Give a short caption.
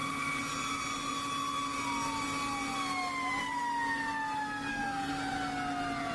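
Fire ladder truck's sirens sounding while it drives on a call, heard from inside the cab.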